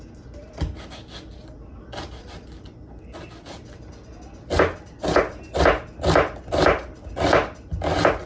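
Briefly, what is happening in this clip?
Kitchen knife chopping a red onion on a plastic cutting board.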